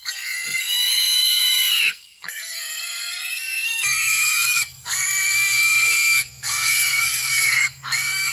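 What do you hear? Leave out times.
Piglet squealing while held down and castrated.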